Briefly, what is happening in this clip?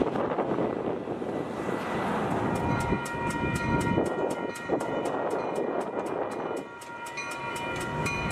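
Metra bilevel commuter train rolling slowly through a curve, the wheels rumbling and clattering on the rails.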